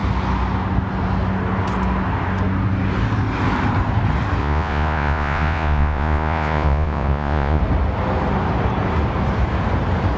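A vehicle engine running, a steady low hum with a few held low tones.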